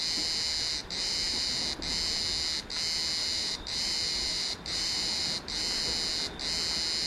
Karya Beach Camp, night time, cicada sounds
Unnamed Road, Menteşe/Muğla, Turkey, 31 July, ~23:00